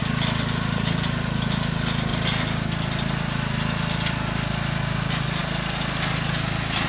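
Riding lawn mower's small engine running steadily as it drives across rough grass towing a loaded dump cart.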